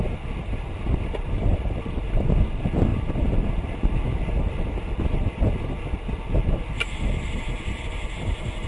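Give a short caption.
Wind rush and road rumble on a rear-facing bike camera's microphone on a road bike at about 25 mph.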